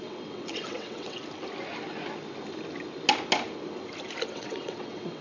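Water running steadily in a kitchen. Two sharp knocks come about three seconds in, and a lighter one near the end.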